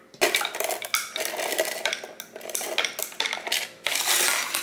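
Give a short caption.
Metal spoon clinking and scraping against a glass mason jar while stirring honey into a liquid.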